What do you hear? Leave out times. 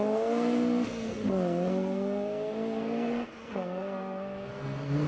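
Historic rally car engines at full throttle on a special stage, several cars in turn, each revving hard and falling back sharply several times at gear changes and braking.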